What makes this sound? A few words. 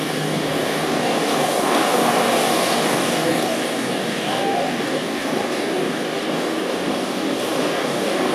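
traffic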